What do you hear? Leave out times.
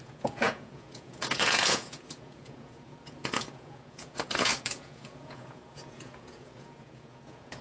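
A tarot deck being shuffled by hand.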